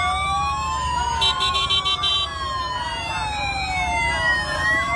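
Several police escort sirens wailing at once, their pitches slowly rising and falling and crossing each other. About one and a half seconds in, a quick run of about six short high beeps cuts through.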